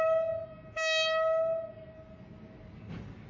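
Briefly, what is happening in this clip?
East German-built EL2 electric locomotive sounding its single-tone horn.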